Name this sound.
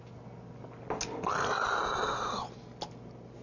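person exhaling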